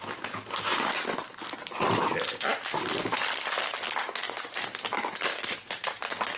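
Crinkling and crackling of a foil blind-box pouch as hands pull it from its cardboard box and work it in their fingers, with many quick sharp crackles close together.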